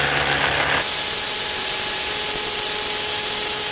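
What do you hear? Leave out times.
Cordless Parkside Performance PKHAP 20 A1 hammer drill, 3-joule SDS-Plus, hammer-drilling into a stone block with a 25 mm bit at its highest setting.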